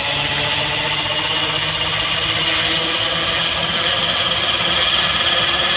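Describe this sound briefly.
700-size electric RC helicopter (KDS Agile 7.2) spooling up on the ground: a steady motor whine and rotor whoosh that slowly rise in pitch and grow louder as the head comes up to speed.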